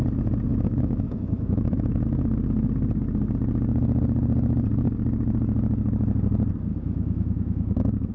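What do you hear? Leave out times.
Triumph Scrambler 1200 XC's 1200 cc parallel-twin engine running through city riding.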